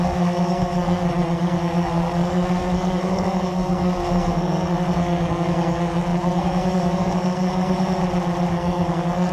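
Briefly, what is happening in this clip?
Quadcopter's electric motors and propellers buzzing with a steady whine, heard from the onboard camera.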